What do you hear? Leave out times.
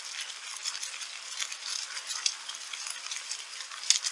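Bicycle rolling over a rough, broken pathway: a run of irregular sharp clicks and rattles as the tyres and frame jolt over the bad surface.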